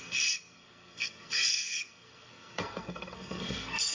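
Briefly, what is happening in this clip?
Aerosol spray can hissing in three short bursts as cleaner is sprayed through a brass compressor valve body.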